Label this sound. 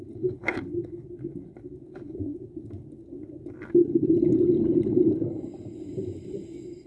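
scuba regulator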